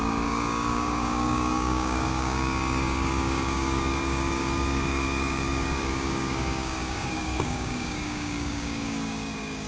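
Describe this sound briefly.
Kawasaki Ninja 300's parallel-twin engine accelerating, heard from the rider's position.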